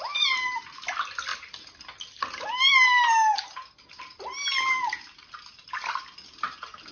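A young kitten meowing in protest while held in bath water: four meows a couple of seconds apart, each rising then falling in pitch, the second the longest and loudest.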